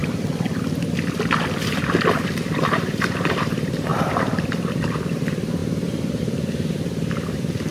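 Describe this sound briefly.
Shallow muddy water splashing and sloshing as a man wades and gropes with his hands for fish, in irregular short splashes.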